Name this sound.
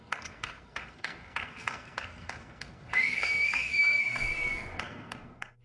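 clapping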